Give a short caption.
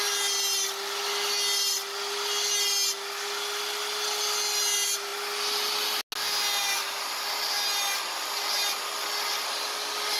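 Electric rotary carving tool running with a steady whine, its burr grinding into hardwood as feather detail is cut. The grinding swells and dips as the bit bites.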